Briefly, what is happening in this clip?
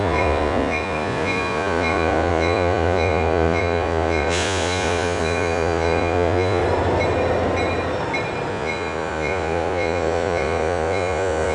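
EMD GP38-2 diesel locomotive, a two-stroke V16, passing close by with a low engine drone.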